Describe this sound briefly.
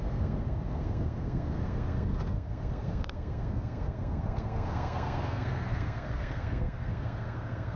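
Heavy wind rush on a front-mounted action camera's microphone on a moving Honda Deauville 650, with the bike's V-twin engine underneath.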